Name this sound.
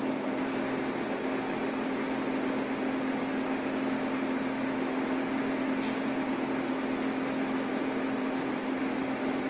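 diesel locomotive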